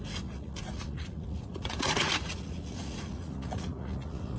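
A deck of cards being shuffled: one short riffling burst about two seconds in, with fainter card rustling around it.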